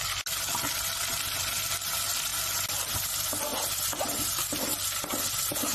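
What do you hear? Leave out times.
Diced potatoes and grated carrot sizzling in butter in a pot, with a wooden spoon stirring and scraping in short repeated strokes.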